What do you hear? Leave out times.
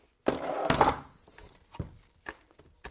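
Metal clinks and clatter as the reverse idler gear and shaft are worked loose and handled inside a T5 five-speed transmission's aluminum case.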